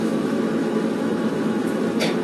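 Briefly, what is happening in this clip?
Electric pottery wheel motor running with a steady low hum.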